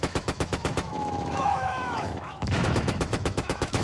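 Rapid machine-gun fire in a war film's soundtrack, about ten shots a second: a burst lasting about a second, then a man's voice, then a second burst starting near three-quarters of the way through.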